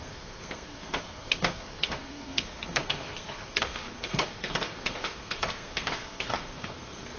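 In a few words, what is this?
cat claws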